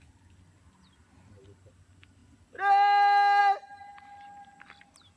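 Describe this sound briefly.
A single sharp stamp of a shoe on asphalt.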